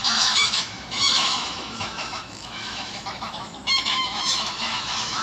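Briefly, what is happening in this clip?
Birds calling, many overlapping calls in loud spells.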